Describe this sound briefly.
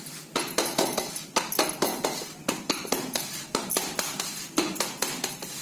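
Hands patting and pressing jowar-and-rice flour dough flat into a bhakri on a flour-dusted steel plate.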